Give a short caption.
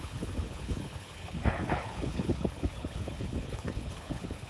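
Nissan Titan PRO-4X pickup's engine running at low speed as the truck crawls over rocks.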